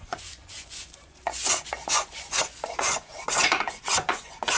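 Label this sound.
hand plane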